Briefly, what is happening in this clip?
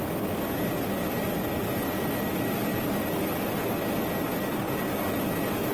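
Steady jet aircraft noise on an airport ramp.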